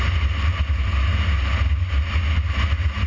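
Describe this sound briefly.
Wind rumbling steadily on the microphone of a camera mounted behind a motorcycle's windscreen, with the motorcycle's engine and road noise underneath at a steady cruise.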